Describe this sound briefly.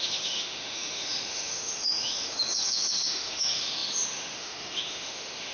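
Many small birds chirping and trilling.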